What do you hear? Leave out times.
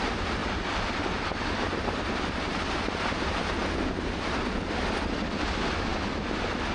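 Steady road and wind noise of a car driving at speed, with a deep wind rumble on the microphone.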